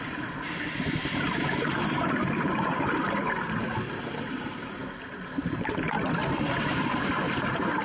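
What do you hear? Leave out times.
Underwater sound inside a dive camera's housing.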